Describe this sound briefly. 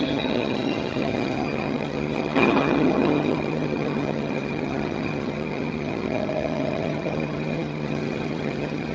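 New York City subway train pulling into the station and braking to a stop.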